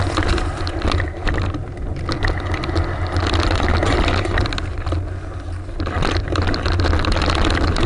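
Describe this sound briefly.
Mountain bike riding fast down a dirt singletrack: tyres running over dirt and roots, with frequent rattles and knocks from the bike, over a steady rumble of wind buffeting the camera microphone.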